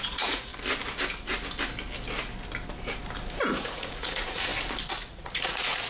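Crunchy cheese snacks being chewed, with a rapid run of crackling crunches and the plastic snack bag crinkling. A brief falling "mm"-like vocal sound comes a little past halfway.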